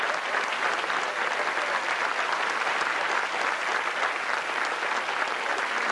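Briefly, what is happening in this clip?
Audience applause: steady, sustained clapping from a large crowd.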